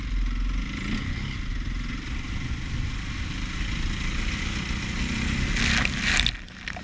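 KTM 530 EXC dirt bike's single-cylinder four-stroke engine running under throttle. About five and a half seconds in, a loud splash of water sprays up as the bike rides through a puddle, and the sound dips briefly just after.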